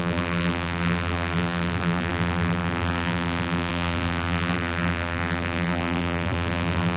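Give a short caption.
Claas 860 self-propelled forage harvester chopping maize, with tractors working alongside: a steady mechanical drone with a low hum.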